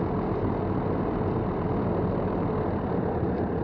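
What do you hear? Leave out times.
The SAM Aircraft's 100-horsepower Rotax 912 engine and propeller running steadily at taxi power, heard from outside the cockpit.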